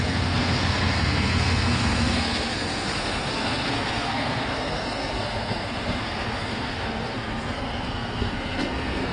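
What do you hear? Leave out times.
Class 47 diesel-electric locomotive hauling coaches past at close range, its Sulzer twelve-cylinder engine running loud and steady.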